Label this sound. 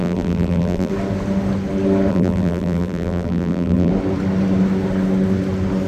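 ocean waves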